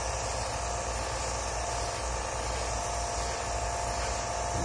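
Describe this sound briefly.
Gravity-feed airbrush spraying paint.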